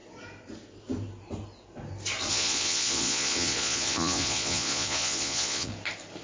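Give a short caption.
Egg-battered bread slice deep-frying in hot oil.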